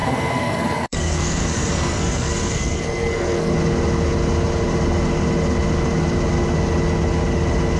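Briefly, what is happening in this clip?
Steady aircraft engine drone with constant whining tones, heard from on board in flight.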